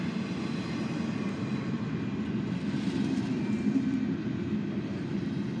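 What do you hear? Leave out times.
GE ET44AC diesel locomotive leading a double-stack intermodal train as it approaches and passes.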